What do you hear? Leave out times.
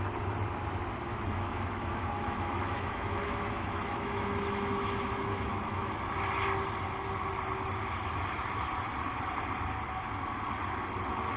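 Steady low rumble of distant vehicle traffic.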